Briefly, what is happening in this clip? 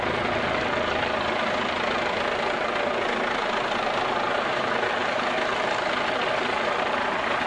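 Medical helicopter descending to land, its rotors and turbine engines making a steady drone with a constant whine.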